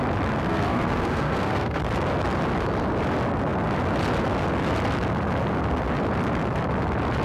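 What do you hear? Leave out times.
Wind buffeting the microphone on an exposed mountainside: a steady, loud rushing noise with no breaks.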